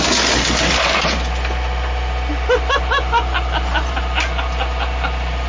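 Dirt spilling from the over-curled skid steer bucket onto the cab, a dense crackling rush lasting about a second and a half, over the steady low running of the machine's engine. With self-leveling off, the bucket tipped back as the boom rose and dumped its load on top of the cab. A short laugh comes about two and a half seconds in.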